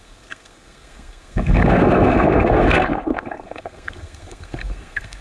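Scuba diver's exhaled breath bursting out of the regulator as a loud rush of bubbles lasting about a second and a half, followed by scattered bubble pops and clicks. Near the end the hiss of the next breath being drawn through the regulator begins.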